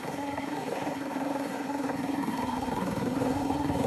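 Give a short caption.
A 60-gallon air compressor running steadily, pumping up its tank. Its three-cylinder, belt-driven pump is turned by a newly fitted 5 HP, 3450 rpm, 220 V electric motor, giving a constant hum.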